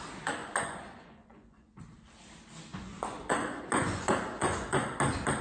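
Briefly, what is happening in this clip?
Plastic table tennis balls bouncing over and over on the table and floor: runs of quick sharp clicks that fade as the balls come to rest, with short pauses between runs.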